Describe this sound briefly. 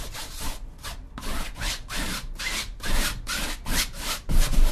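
Paintbrush scrubbing acrylic paint across a stretched canvas in fast back-and-forth strokes, with a couple of short pauses between strokes.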